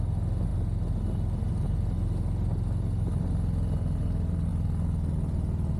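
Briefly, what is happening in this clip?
Motorcycle engine running steadily while riding at road speed on an open highway, a low drone whose pitch rises and falls slightly with the throttle.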